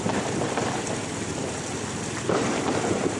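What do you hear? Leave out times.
Many distant New Year fireworks and firecrackers going off together, a continuous dense crackling with swells and a few sharper pops.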